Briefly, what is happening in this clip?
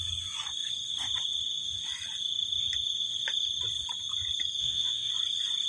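Steady high-pitched chirring of insects, with a few faint scattered clicks and rustles.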